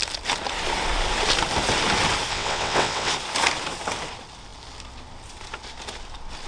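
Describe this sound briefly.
Bubble wrap and plastic packaging crinkling and rustling as they are pulled off a bicycle frame.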